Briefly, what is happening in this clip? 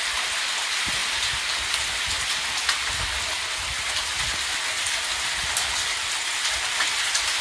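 Steady rain falling: an even hiss of drops with scattered sharper drip clicks.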